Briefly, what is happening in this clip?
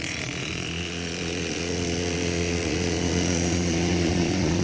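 Quad bike (ATV) engine running steadily while riding on sand.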